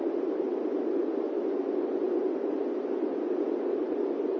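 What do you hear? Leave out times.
Fan running with a steady, dull whoosh that never changes, weighted low with little hiss and no hum, beat or tone.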